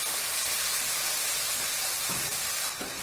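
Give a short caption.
Wet chilli-and-spice paste sizzling loudly as it hits hot oil in a metal kadhai, while a flat spatula stirs and scrapes the pan in regular strokes.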